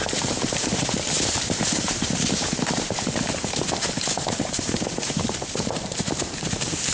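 Hoofbeats of several ponies trotting past one after another on a dirt track covered in dry fallen leaves: a dense, uneven patter of hoof strikes.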